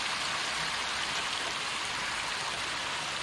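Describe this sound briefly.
Dense mass of hybrid catfish thrashing and splashing at the surface of a crowded tank in a feeding frenzy: a steady, rain-like hiss of countless small splashes.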